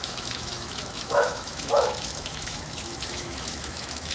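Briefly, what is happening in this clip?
Steady rain falling and dripping.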